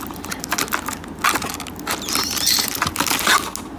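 Foil booster-pack wrappers and a cardboard box being handled: an uneven run of light crinkles and clicks as packs are pulled out of the box.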